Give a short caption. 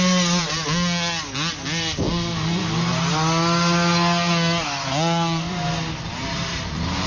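Several small youth micro dirt bikes, their engines revving up and down as the riders work along a dirt trail, with more than one bike heard at once.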